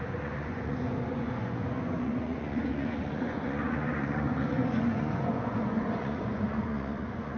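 Loud, steady highway traffic: cars and trucks passing, with tyre and engine noise, and one vehicle's hum swelling and fading in the middle.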